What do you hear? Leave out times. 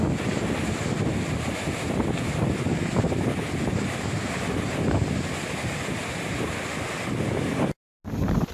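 Floodwater rushing through a dam's opened automatic gate and over the spillway, a steady roar of water with wind buffeting the microphone: the reservoir is full and discharging.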